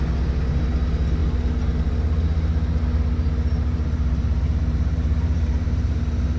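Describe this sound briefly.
Diesel engine of a heavy earthmoving machine running steadily, a deep, even drone.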